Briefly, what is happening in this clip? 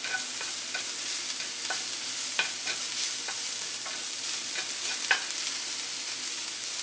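Vegetables sizzling over medium heat in a nonstick frying pan.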